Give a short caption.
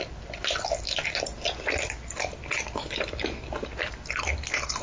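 Biting and chewing a bubbly milk chocolate bar.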